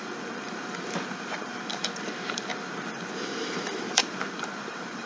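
Small cherub embellishments and a card being handled on a cutting mat: faint light ticks and taps in a quiet room, with one sharp click about four seconds in.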